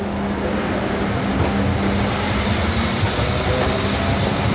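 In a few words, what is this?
train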